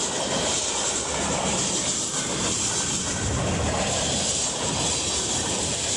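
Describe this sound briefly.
Freight cars of a long mixed freight train rolling past close by: a steady, loud rumble and clatter of steel wheels on the rails.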